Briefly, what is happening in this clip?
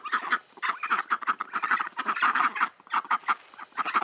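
A group of domestic ducks quacking in rapid, continuous chatter.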